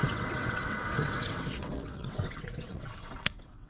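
Kitchen faucet running into a stainless steel sink, shut off a little under two seconds in. A single sharp click follows near the end.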